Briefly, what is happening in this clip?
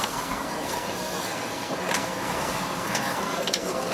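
Handheld gas torches hissing over a steel griddle while cubes of steak, shrimp and onions sizzle and crackle, with a metal spatula scraping the plate now and then.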